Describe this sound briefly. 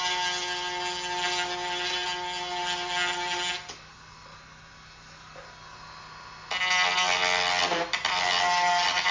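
Handheld rotary tool with a small grinding stone bit grinding out the cracked area of an RC plane's firewall.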